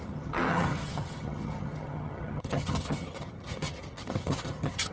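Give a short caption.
Handling and workshop noises of an aerosol can and a rubber inner tube on a wooden workbench.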